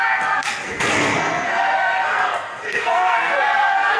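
Voices shouting and calling out through a ringside wrestling brawl, with a sharp impact about a second in from a blow landing between the wrestlers.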